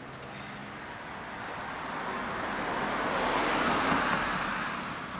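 A road vehicle passing on the street, its tyre and engine noise swelling to a peak about three and a half seconds in and then fading away.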